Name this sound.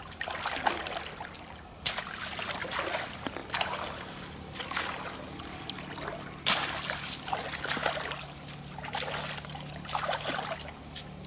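wading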